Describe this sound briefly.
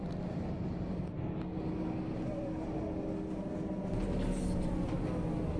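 Cabin noise on the upper deck of a moving double-decker bus.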